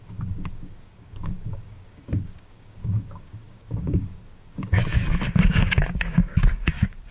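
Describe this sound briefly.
Low, gusty rumble and soft thumps of wind on the microphone and water slapping the hull of a small boat.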